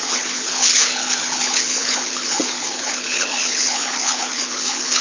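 Steady hiss with a low hum, and a few faint ticks scattered through it; one slightly louder rustle comes about half a second in.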